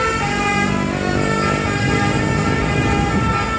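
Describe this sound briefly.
Road traffic running past: cars, motorbikes and buses.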